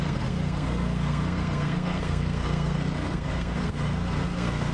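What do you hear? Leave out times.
Pressure washer running steadily under a rotary surface cleaner: an engine drone with a steady hiss of high-pressure water spraying the concrete under the cleaner's deck.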